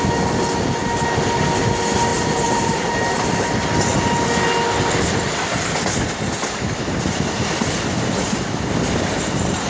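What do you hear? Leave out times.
Passenger train running at speed, heard from an open coach window: a loud, steady rumble of the wheels on the rails.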